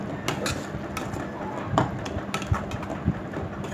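Metal spoon scraping and tapping against a steel kadai while stirring thick masala, in irregular scrapes and knocks about every half second.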